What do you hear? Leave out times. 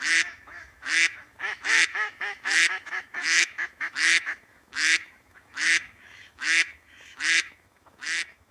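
Waterfowl calling.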